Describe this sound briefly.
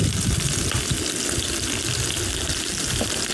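Marinated chicken pieces frying on a ribbed grill plate.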